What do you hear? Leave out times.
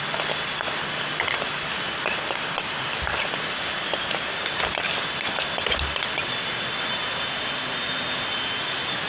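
A spoon clicking and scraping against a small metal pan as garlic is mashed into butter.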